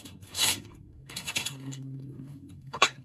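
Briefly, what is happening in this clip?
Cast-iron Dutch oven lid and metal lid lifter being handled: a string of metal clinks and knocks as the coal-covered lid is lifted off the pot, over a steady low hum.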